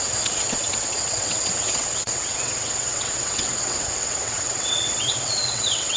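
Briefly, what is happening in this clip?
Insects droning steadily at a high pitch over running river water.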